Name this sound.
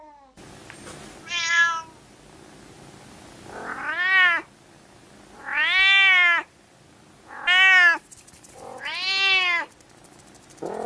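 cat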